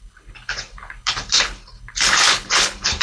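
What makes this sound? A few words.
pet food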